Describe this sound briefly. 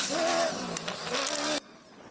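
Toyota Hilux rally-raid truck engine revving hard, its pitch rising and falling through gear changes as it accelerates along a loose gravel track.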